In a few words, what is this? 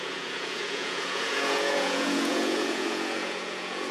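engine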